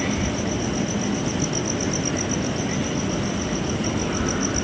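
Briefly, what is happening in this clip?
Cricket chirping: a faint, steady, high-pitched trill of rapid even pulses over low background hiss.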